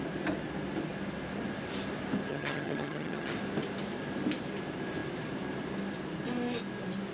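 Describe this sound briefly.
Steady rumble and hum inside a double-decker tour bus, from its engine running and its air conditioning, with a few light clicks and knocks.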